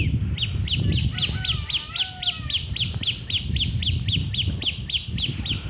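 A bird calling a fast, even run of short, high, downward-sliding notes, about four a second, over a low rumble.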